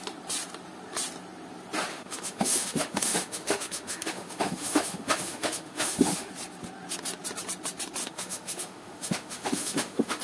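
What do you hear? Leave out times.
Hands rubbing and turning a corrugated cardboard box, giving an irregular run of rustles, scrapes and light knocks on the cardboard.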